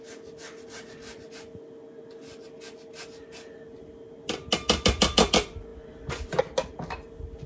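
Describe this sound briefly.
A lemon being zested on a rasp grater, in short runs of quick scraping strokes over a faint steady hum.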